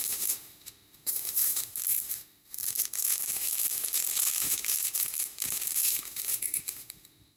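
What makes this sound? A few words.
plastic bag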